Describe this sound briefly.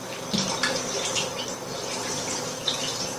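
Bathroom sink tap running, with hands being washed under the stream and splashing now and then.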